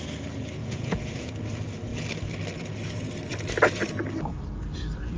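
Rustling of a plastic bag and paper food wrappers being handled inside a car cabin, over a steady low hum, with one sharp click about three and a half seconds in.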